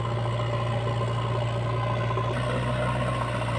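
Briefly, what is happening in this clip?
Diesel engine of a JCB 3DX backhoe loader running steadily while working to pull a stuck, loaded tractor trolley.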